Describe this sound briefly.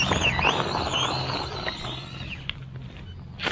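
Axial SCX24 RC crawler's small electric motor and metal-geared drivetrain whining as it crawls, the whine rising and falling in pitch with the throttle, over a steady low hum. Dry leaves and twigs crackle and snap under the tyres.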